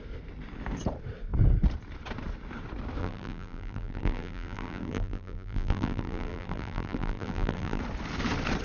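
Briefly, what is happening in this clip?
Norco Fluid full-suspension mountain bike riding down a dirt trail: tyres rolling on dirt, with the chain and parts rattling all the way. A few heavy thumps come where the bike hits bumps.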